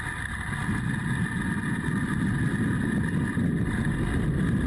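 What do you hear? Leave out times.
Adventure motorcycle's engine running steadily on the move, with wind and road noise on a bike-mounted camera.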